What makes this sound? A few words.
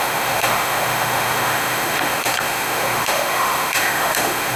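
hard drive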